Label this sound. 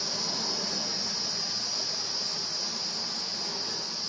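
insects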